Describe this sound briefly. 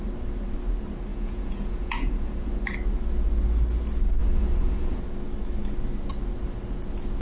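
Computer mouse button clicking: about fourteen short, sharp clicks, mostly in close pairs and irregularly spaced, over a faint steady hum.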